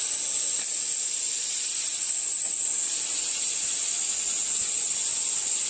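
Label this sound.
packing machine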